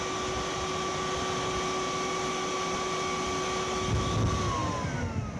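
Siemens 1000 W vacuum cleaner motor running at full speed with a steady high whine during a test run after its damaged power cable was cut back and rejoined. About four seconds in it is switched off and the whine falls as the motor spins down.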